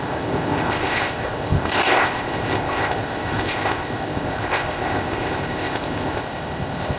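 Daystate Huntsman pre-charged air rifle firing once about one and a half seconds in, a sharp crack with a second, quieter knock a split second after. Under it is a steady rushing noise from the fishery's water pumps.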